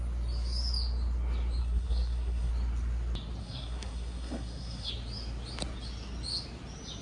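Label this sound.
bird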